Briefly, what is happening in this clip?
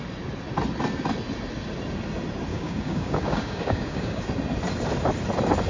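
Freight train of hopper cars rolling past at a grade crossing: steel wheels clacking over rail joints and the crossing above a steady rumble of the cars.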